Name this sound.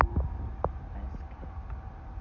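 car interior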